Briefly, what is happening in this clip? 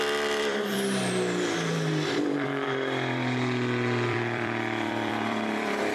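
Truck engine running on a chassis dyno, held at high revs with its pitch stepping down a couple of times.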